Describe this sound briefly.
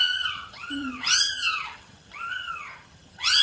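Newborn kittens crying.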